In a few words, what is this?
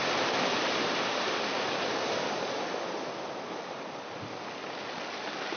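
ocean waves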